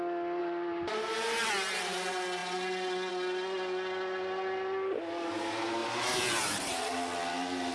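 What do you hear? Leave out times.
Racing superbikes passing at high speed one after another, each engine holding a high, steady note before its pitch drops sharply as it goes by. Several such pass-bys.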